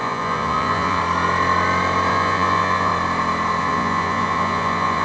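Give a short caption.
Yamaha Grizzly 550 ATV's single-cylinder engine running under way, heard from the handlebars.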